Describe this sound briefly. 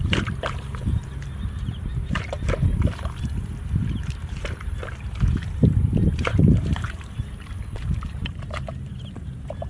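A wooden-handled digging tool chopping and scraping into wet, waterlogged mud, giving irregular squelching thuds and knocks.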